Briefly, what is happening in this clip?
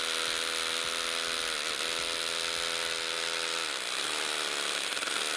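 Ryobi R18SDS 18V cordless SDS-Plus hammer drill hammer-drilling into rock, which looks like some sort of granite: a steady motor whine over the hammering.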